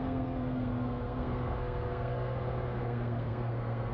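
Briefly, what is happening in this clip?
BMW E46 330 track car's straight-six engine under hard driving, heard from inside the cabin.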